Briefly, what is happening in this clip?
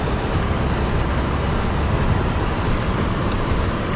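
Car cabin noise while driving on a snow-packed road: a steady low rumble of engine and tyres rolling over packed snow.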